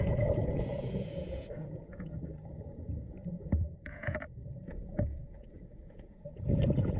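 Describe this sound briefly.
A scuba diver breathing through an open-circuit regulator, heard underwater.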